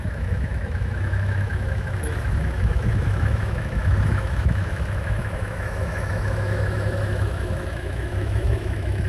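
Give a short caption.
Safari four-wheel-drive's engine running steadily at low speed, a low hum.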